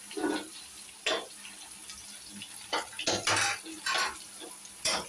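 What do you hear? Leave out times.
Metal spoon clinking and scraping irregularly against a frying pan as a tadka of onions, tomatoes and green chillies sizzles in hot oil.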